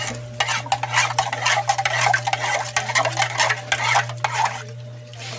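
Metal spoon stirring and scraping in a small metal pot of coffee on a wood-fired stove: a dense, irregular run of small clicks and scrapes that thins out near the end, over a steady low hum.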